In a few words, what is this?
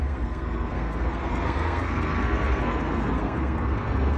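ambient noise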